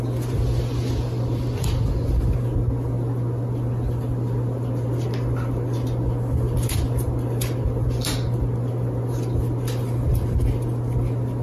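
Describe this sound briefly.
Steady low mechanical hum, like a fan or other appliance running, with a few short light clicks scattered through it.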